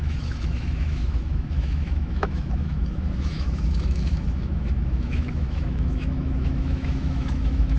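Steady low rumble of a parked car running, heard inside the cabin, with a faint steady hum joining about four and a half seconds in. Faint crinkles of a paper food wrapper and chewing sit over it.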